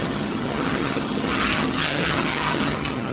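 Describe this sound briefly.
Hand trowel scraping and rubbing across wet cement plaster on a wall, in irregular strokes.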